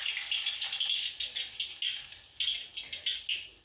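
A wet urad dal bhalla frying in hot oil, sizzling with irregular crackles and pops that thin out and fade toward the end. The spluttering comes from the water on the batter, used to keep it from sticking to the cloth, hitting the hot oil.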